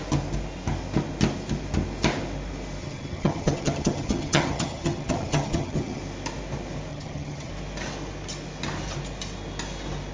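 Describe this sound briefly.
Two metal ice-cream scrapers chopping and scraping on a stainless-steel rolled-ice-cream cold plate as chocolate wafer bar is chopped into the freezing cream base.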